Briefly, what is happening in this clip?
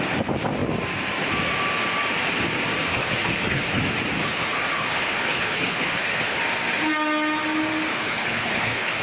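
Electric commuter trains (KRL, a JR 205 series among them) running through a station at speed without stopping: a loud, steady rush of wheels on rails as the cars pass close by.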